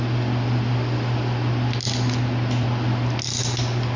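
Ratchet clicking in two short bursts, about two seconds in and again near the end, as a universal caliper wind-back tool screws the rear caliper's rotating parking-brake piston back into its bore. A steady low hum runs underneath.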